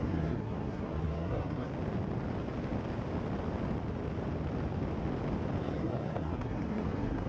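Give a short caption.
Single-engine light aircraft's piston engine and propeller running steadily in a climb after take-off, heard through heavy wind rush on an externally mounted camera microphone.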